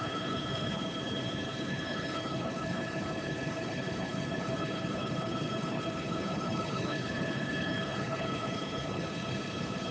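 Helicopter in flight heard from inside the cabin: a steady engine whine with several high, unchanging tones over dense low noise from the engine and rotor, all loud and even throughout.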